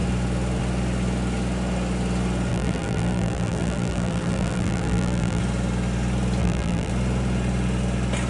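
Compact tractor engine running steadily at idle, heard close up from the operator's seat, with a couple of faint clicks near the end.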